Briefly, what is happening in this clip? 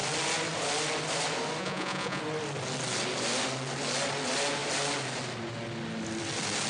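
Many compact demolition-derby cars' engines revving hard at once, pitches rising and falling, with repeated sharp bangs of cars crashing into each other throughout.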